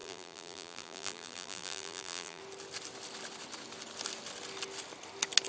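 Fixed-blade knife carving a notch into a dead hardwood stick: quiet scraping and cutting of the blade in the wood, with a few sharper clicks near the end.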